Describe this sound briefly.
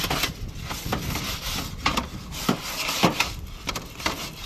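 Fire crackling inside an Expert Grill 15-inch portable pizza oven.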